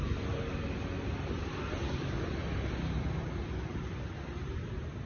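Steady noise of passing street traffic, with faint engine hum.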